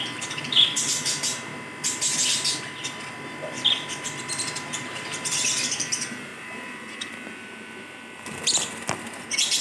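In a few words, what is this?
bird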